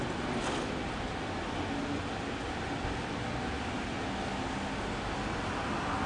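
JR Freight EF210 electric locomotive hauling a container freight train, running in with a steady hum and rumble, with a brief click about a second in.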